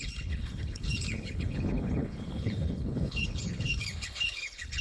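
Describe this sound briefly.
Francolins (titar) calling in a dense run of rapid, repeated squawks, a territorial clash between a resident group and an intruding flock.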